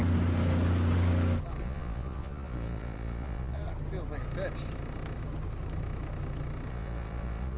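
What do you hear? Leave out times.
An Evinrude E-TEC 90 hp outboard motor running steadily under way.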